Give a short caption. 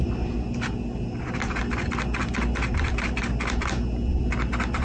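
Paintbrush dabbing and stroking paint onto a cut-up plastic water bottle: faint, irregular small ticks and scratches in loose clusters, with the bottle's thin plastic handled and shifted between strokes.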